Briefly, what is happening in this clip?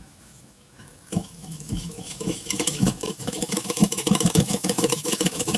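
Wire whisk beating cake mix and eggs into a batter in a glass bowl.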